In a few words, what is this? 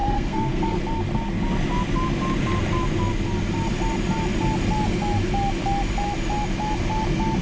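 glider variometer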